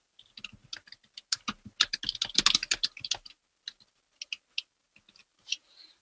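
Typing on a computer keyboard: a quick run of keystrokes in the middle, then scattered single key clicks.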